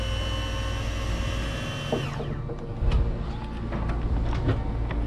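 A small electric motor whining steadily over a low hum, then winding down in pitch and stopping a little over one and a half seconds in. Scattered clicks and knocks follow.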